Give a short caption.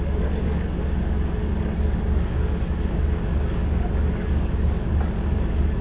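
Scania N230UD double-decker bus heard from on board as it drives: a steady low engine rumble with road noise.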